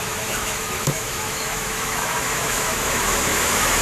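A single sharp click about a second in as the amplified speaker's power switch is turned on, over a faint steady hiss.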